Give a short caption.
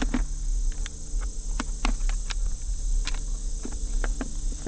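Steady high-pitched chorus of summer insects, with scattered sharp plastic clicks and taps as a trail camera is closed and slid onto its mounting post, over a steady low hum and rumble.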